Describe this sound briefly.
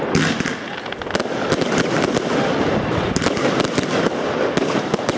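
Fireworks going off with gold crackling effects: a dense, continuous crackle of many small sharp pops mixed with louder bangs.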